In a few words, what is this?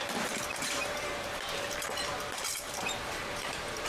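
motorcycle engine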